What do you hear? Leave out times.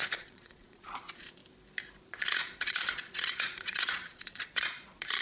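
Hard plastic toy food handled close to the microphone: plastic fries clicking and rubbing against each other and their cardboard carton.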